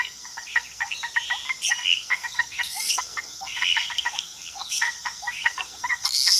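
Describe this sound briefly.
Frog chorus of yellow treefrogs.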